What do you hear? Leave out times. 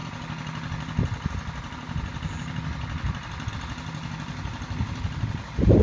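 A small engine running steadily, heard as a low, even hum.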